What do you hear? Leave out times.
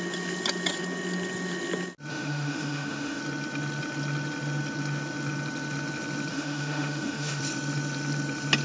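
Metal spatula scraping and clicking against a pan as grated coconut is stirred and cooked, over a steady hiss and hum.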